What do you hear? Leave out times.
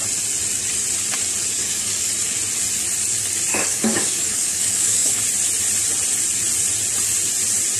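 Sliced onions sizzling steadily in hot oil in a frying pan as they begin to fry.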